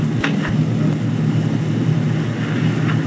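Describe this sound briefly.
Steady mechanical hum and rumble of a Steenbeck flatbed editing table running a 16mm work print.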